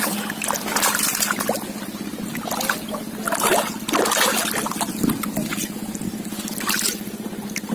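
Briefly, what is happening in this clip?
Water splashing in a shallow rock pool as a caught fish flaps and thrashes, in several separate bursts.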